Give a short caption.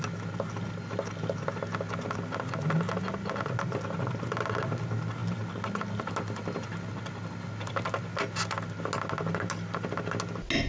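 A metal fork mashing a ripe banana on a ceramic plate: many quick clicks and scrapes of the tines against the plate.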